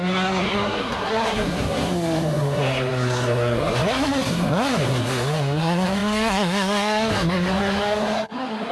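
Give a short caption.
Rally cars at racing speed, their engines revving hard and dropping back again and again as they accelerate, change gear and brake through the corners.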